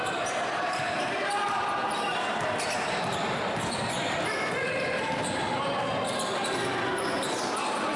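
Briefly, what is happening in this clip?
Basketball game in a gym: a ball bouncing on the hardwood amid the steady mixed voices of players and spectators, echoing in the large hall.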